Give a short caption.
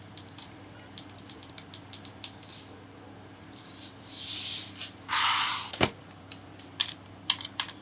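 Plastic model kit parts being cut from the runner and handled: scattered sharp plastic clicks and snips.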